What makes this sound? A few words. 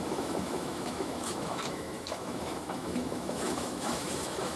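rustling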